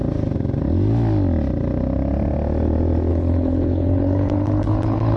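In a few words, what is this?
motorcycle engine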